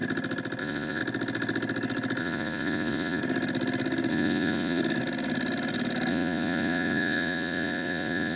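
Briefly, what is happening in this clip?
Homemade solenoid motor running.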